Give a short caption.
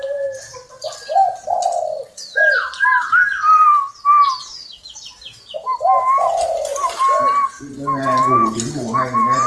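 Spotted doves cooing in their cages, a low soft coo repeated in short phrases several times.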